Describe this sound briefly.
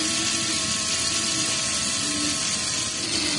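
The small electric motor and gear drive of a homemade miniature tractor with a rotavator attachment, running steadily with a mechanical whir.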